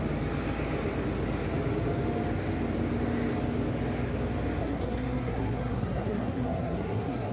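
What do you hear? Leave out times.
Sri Lankan Railways Class M6 diesel locomotive moving off past the platform with its train of coaches. The engine runs with a steady drone and a held whine.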